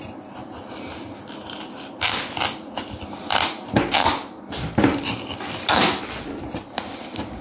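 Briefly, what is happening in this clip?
Large kitchen knife cutting the top off a red kuri squash.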